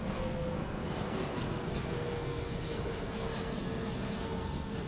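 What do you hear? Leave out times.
Jet airliner on final approach passing overhead, a steady loud jet engine noise with a faint held whine.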